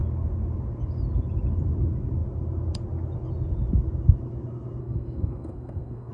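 Low, steady rumble of a distant powder-snow avalanche, set off by explosives, running down the mountainside. There are a couple of low thumps about three and a half seconds in.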